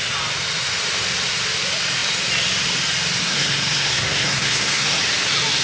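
Steady outdoor background hiss with a faint low hum underneath, no distinct call or knock standing out.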